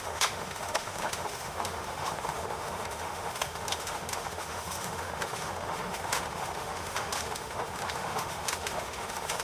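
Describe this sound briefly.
Wood fire crackling in a fireplace: frequent sharp pops and snaps over a steady hiss.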